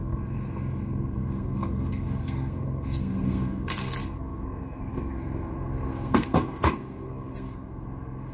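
Metal parts of an old cast-iron juicer being worked apart with a screwdriver: a short scrape a little before the halfway point, then three sharp metallic clinks in quick succession about six seconds in, as the parts come loose.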